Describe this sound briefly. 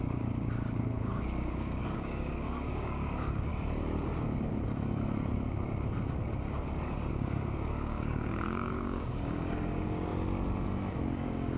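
On-board sound of a KTM single-cylinder dirt motorcycle engine running on a trail under changing throttle: a steady drone.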